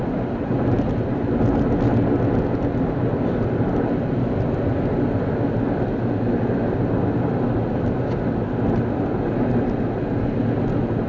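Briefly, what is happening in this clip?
Steady road and engine noise inside a car's cabin at freeway speed.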